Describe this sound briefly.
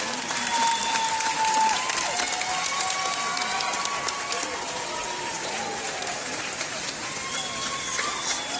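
Concert audience applauding.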